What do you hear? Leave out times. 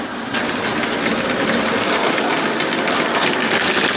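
OO gauge model train running on the layout: a steady rattle of small wheels with sharp clicks over the rail joints.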